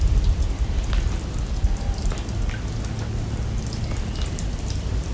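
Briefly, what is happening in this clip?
Outdoor ambience: a steady low rumble with many scattered light ticks and crackles, and a few faint brief tones.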